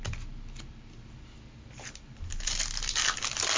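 Plastic foil wrapper of a Panini Select basketball card pack being torn open by hand: a few light handling ticks, then a crinkling rip about two seconds in, loudest just before the end.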